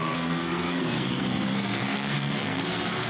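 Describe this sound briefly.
Racing motorcycles running on a circuit, more than one engine heard at once.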